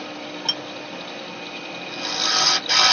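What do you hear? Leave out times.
Bowl gouge cutting the inside of a small black walnut bowl spinning on a wood lathe.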